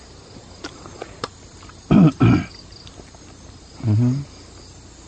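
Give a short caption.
Crickets chirping steadily in the night air.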